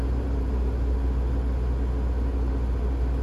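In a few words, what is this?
vehicle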